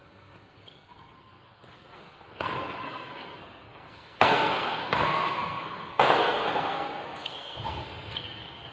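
Badminton rackets striking the shuttlecock in a rally: four sharp hits, the hardest about four and six seconds in, each echoing in the large hall.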